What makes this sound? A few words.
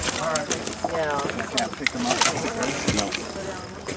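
shotgun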